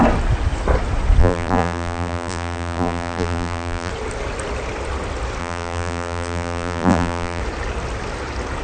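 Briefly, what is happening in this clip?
Outdoor ambience of steady running water with scattered faint clicks and knocks.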